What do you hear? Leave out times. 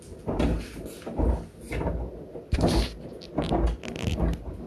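Miele WKR570WPS front-loading washing machine tumbling a load of dark laundry in sudsy water: irregular sloshes and swishes of water and wet clothes as the drum turns.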